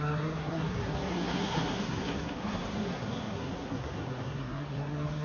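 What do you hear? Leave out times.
Road traffic passing close by: two vehicles go by in turn, each with a steady engine hum that swells and fades, over general street noise.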